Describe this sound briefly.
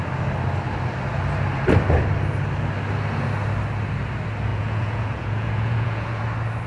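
Steady low hum of an idling car engine.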